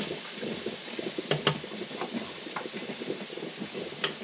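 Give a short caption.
Strawberry-rhubarb jam mixture heating in a stockpot on the stove.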